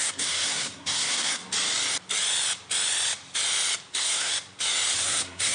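Aerosol can of Plasti Dip rubberized coating spraying a second coat. The hiss comes in short even bursts, about three every two seconds, each broken by a brief gap.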